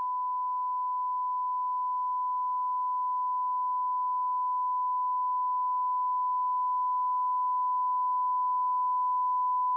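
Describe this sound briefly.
A television station's test tone of one steady high pitch, sounding with the test pattern while the analog channel is off programming.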